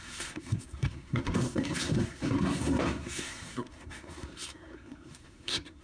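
Hard clear plastic helmet display case handled in the hands: a run of knocks, taps and rubbing as it is gripped and turned, busiest and loudest in the middle and quieter near the end.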